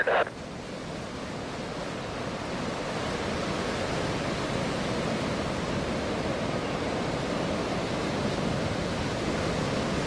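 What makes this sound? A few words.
jet aircraft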